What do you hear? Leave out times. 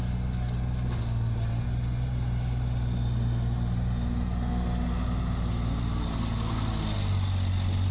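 Bobcat 643 skid steer loader's diesel engine running as the machine drives and turns, its engine speed rising and falling several times.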